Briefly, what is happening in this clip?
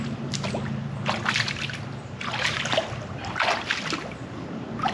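Shallow lake water sloshing and splashing in irregular strokes as a person wades out barefoot, legs pushing through the water with each step.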